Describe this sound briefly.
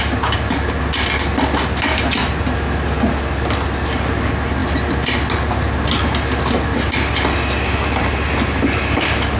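Irregular clicks, taps and light knocks of Romex cable and copper wires being handled against a metal electrical junction box, scattered through with quieter gaps between them.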